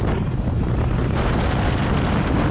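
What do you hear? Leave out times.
Motorcycle riding at speed, heard as heavy wind buffeting the microphone with engine and road noise underneath.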